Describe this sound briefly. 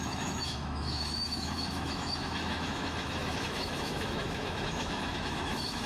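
Shantui crawler bulldozer at work: diesel engine running under load with the steel tracks clanking and squealing, steady throughout.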